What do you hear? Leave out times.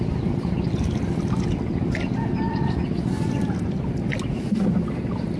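Small boat under way on a river, giving a steady low rumble.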